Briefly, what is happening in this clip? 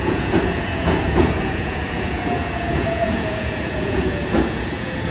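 Subway train running sound heard inside the car of a Yokohama Blue Line 3000R set, with the whine of its Mitsubishi IGBT-VVVF inverter traction motors falling in pitch in steps as the train brakes into a station. A few sharp wheel clicks over rail joints sound along the way.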